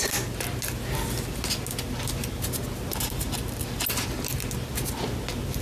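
Fingernails picking and peeling the paper backings off small foam adhesive dimensionals on a cardstock piece: faint, scattered little clicks and crinkles, one a little louder about four seconds in.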